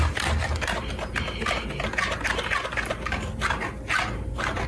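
Cat teaser wand toy flicked and swished over a carpet during play with a cat: quick, irregular light rustles and taps, several a second.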